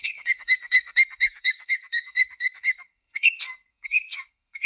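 A male cockatiel chirping: a fast, even run of short notes, about eight a second, for nearly three seconds, then three short separate warbled chirps.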